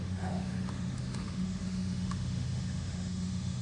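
A sharp click and a few light ticks as hands handle the sprocket cover and parts of a DeWalt cordless pole saw, over a steady low mechanical hum.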